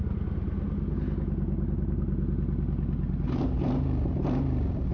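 Kawasaki VN900's 903 cc V-twin engine running steadily through its still-baffled exhaust, running at last now that a blown relay and a faulty ignition switch have been replaced. In the second half there are a few sharp clicks, and the engine pitch rises and falls, as if blipped on the throttle.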